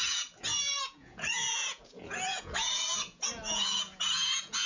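Black piglet squealing loudly over and over, a string of shrill squeals each under a second with short breaks between, as it is caught and held up by its hind legs.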